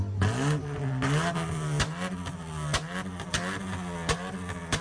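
A car engine revs up, then is held at high revs that waver and dip, with several sharp cracks along the way.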